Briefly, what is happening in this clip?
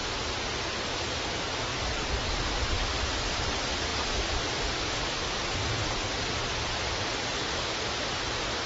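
Wind moving through forest leaves, with wind buffeting the microphone.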